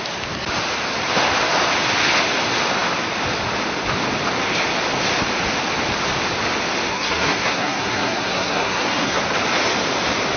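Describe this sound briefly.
Ocean surf breaking and rushing, a steady wash of noise with wind buffeting the microphone. The noise changes abruptly a few times where clips are joined.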